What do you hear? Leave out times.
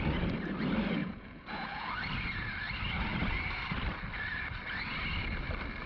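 Arrma Kraton 6S RC truck's brushless motor and drivetrain whining under throttle, heard from a camera mounted on the truck, the pitch rising and falling as it accelerates and slows over grass.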